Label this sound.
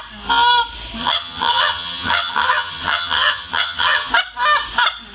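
goose call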